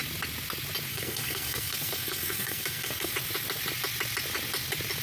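Kitchen knife chopping rapidly and steadily, sharp taps about four to five a second, over a steady low hiss.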